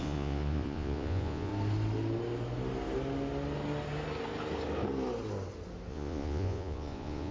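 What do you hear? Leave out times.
Porsche 981 Cayman GT4's flat-six, fitted with race headers and the stock muffler, pulling away at low speed.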